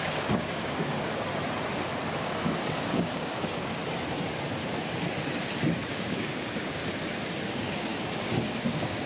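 Shallow stream rushing over rocks: a steady, loud hiss of running water.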